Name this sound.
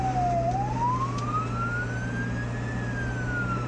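siren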